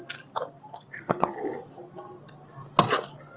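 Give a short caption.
Close-miked chewing of chatpate, a crunchy Nepali snack of puffed rice and dry noodles.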